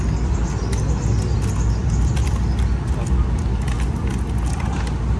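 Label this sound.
traffic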